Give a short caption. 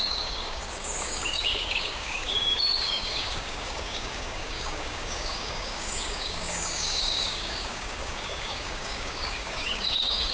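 Many birds chirping and calling, short high calls coming in clusters one after another, over a steady background hiss.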